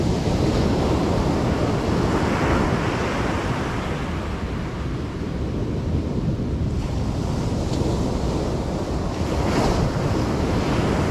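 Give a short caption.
Ocean surf: waves breaking and washing up the beach.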